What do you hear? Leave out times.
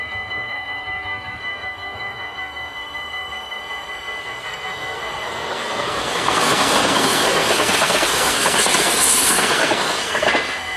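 Railway crossing warning bells ringing in a fast, even rhythm.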